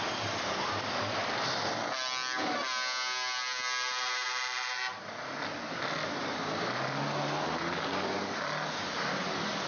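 Truck air horn sounding one blast of about three seconds, starting about one and a half seconds in and cutting off sharply. Diesel truck engines run around it.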